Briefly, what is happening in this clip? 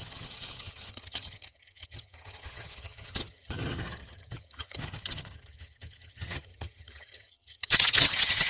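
A knife carving a bar of soap scored into small cubes, the pieces scraping and crackling off in short, irregular strokes.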